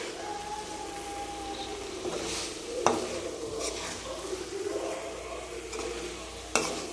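Prawns in a thick tomato-onion masala sizzling in an aluminium kadai over high flame while a steel spoon stirs and scrapes through them. The spoon knocks sharply against the pan twice, about three seconds in and near the end.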